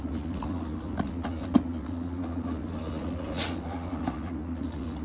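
Scissors snipping and scraping at the tape of a cardboard box: a few sharp clicks about one and a half seconds in, then a short scrape a little past halfway, over a steady low hum.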